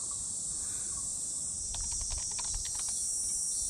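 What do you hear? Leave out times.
Chorus of summer insects: a steady, high-pitched buzzing drone.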